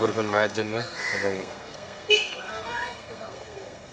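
A crow caws once about two seconds in, louder than the man's brief speech just before it.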